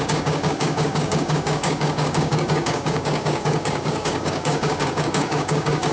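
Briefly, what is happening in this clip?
CNY portable computerized embroidery machine stitching a design, its needle bar running in a rapid, steady clatter of stitches. The machine had come in dead and is running again after repair.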